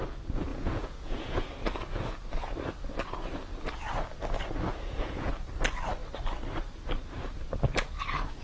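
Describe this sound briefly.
Close-miked biting and crunchy chewing of a frozen pink morsel coated in green powder: a continuous, irregular run of crisp crunches and clicks.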